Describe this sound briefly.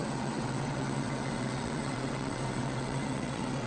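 Steady in-flight cockpit noise of the camera aircraft: a constant engine hum mixed with rushing air, unchanging in pitch and level.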